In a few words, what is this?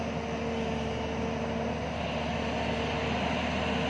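excavator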